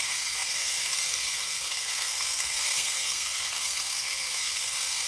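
Beef short ribs sizzling steadily as they sear in a stainless steel pan, with light clicks of metal tongs turning them.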